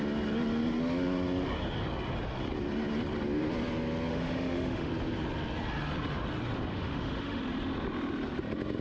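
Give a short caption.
KTM two-stroke dirt bike engine heard from the rider's position, revving up and down with throttle and gear changes, its pitch rising and falling repeatedly.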